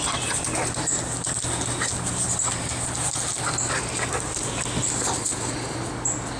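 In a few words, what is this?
dog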